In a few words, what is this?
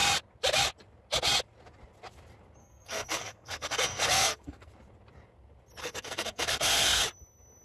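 lathe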